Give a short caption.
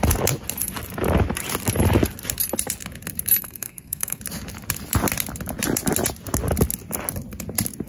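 Wood fire crackling and popping in a steel fire barrel, irregular sharp snaps throughout, mixed with footsteps crunching in snow.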